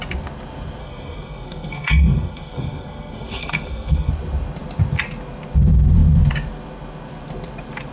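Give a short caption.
Computer keyboard keys and mouse buttons clicking now and then, with three louder low muffled thumps.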